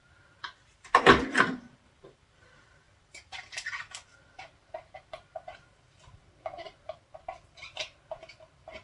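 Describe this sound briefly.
A spatula scraping and tapping chopped onion and garlic out of a plastic chopper bowl into a plastic container: a string of faint clicks and scrapes.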